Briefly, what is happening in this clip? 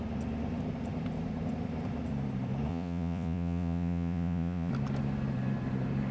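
Saleen S7 Twin Turbo's twin-turbocharged 7.0-litre V8 driving on the road, heard from a following car: the engine note rises and falls with throttle and gear changes.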